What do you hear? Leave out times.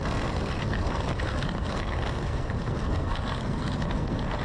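Heavy wind-driven rain and hail beating steadily on a car's windshield and roof, heard from inside the car, over a deep rumble of storm wind gusting against the vehicle.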